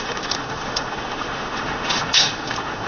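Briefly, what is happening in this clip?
Canned beans and their liquid pouring from a tin into a pot of simmering bean stew, over steady bubbling.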